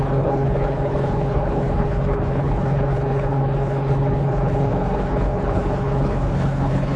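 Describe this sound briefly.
Single-engine light aircraft's piston engine and propeller running at high power on the takeoff roll, heard from inside the cockpit as a loud, steady drone.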